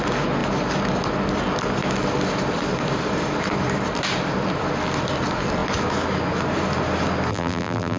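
Folded paper rustling and crackling in the hands as an origami lotus is shaped, with a few short sharp crinkles, the loudest about four seconds in, over a steady background hiss.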